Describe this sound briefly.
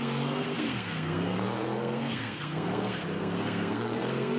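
V8 muscle car doing a burnout: the engine is held at high revs, dipping and picking up again several times, over the hiss and squeal of spinning tyres.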